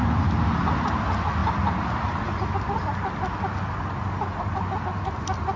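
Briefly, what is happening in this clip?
A small flock of brown leghorn chickens clucking, many short calls overlapping throughout.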